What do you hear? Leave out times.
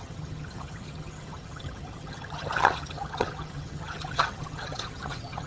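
Muddy water sloshing and splashing as a man wades and gropes with his hands in a shallow mud pool.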